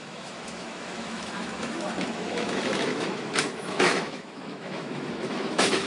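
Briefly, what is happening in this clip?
Passenger train carriage door and its fittings clanking as someone walks through: several sharp knocks.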